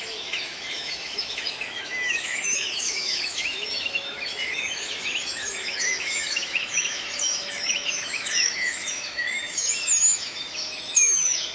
Goethepark (Kurpark) Bad Berka, Goetheallee, Bad Berka, Deutschland - Dawn Chorus #15
*Recording technique: AB
This is one of a compilation of field recordings conducted at Dawn in May 2020 in a German spa and wellness city of Bad Berka for the Citizen Science and Arts project "Dawn Chorus". Bad Berka is situated in the south of Weimar region in the state of Thuringia.
The Citizen Science and Arts Platform #DawnChorus is a project by BIOTOPIA (Bavaria’s new museum of life sciences and environment) and the Nantesbuch Foundation based in the Bavarian foothills of the Alps.
Recording and monitoring gear: Zoom F4 Field Recorder, RODE M5 MP, AKG K 240 MkII / Beyerdynamic DT 1990 PRO.
Thüringen, Deutschland, May 2020